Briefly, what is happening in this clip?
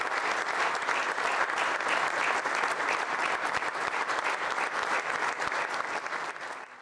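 Audience applauding steadily.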